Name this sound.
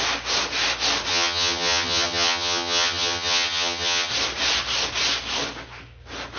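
sanding board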